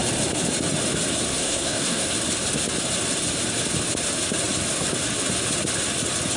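Threshing machine running steadily, with a few light knocks scattered through.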